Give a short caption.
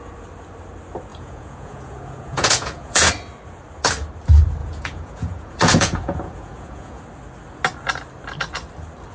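Metal parts of a large electric motor being worked apart by hand.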